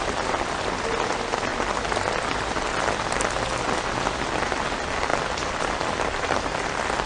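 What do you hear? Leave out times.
Steady rain falling, a dense run of close drop impacts without a break, over a low rumble.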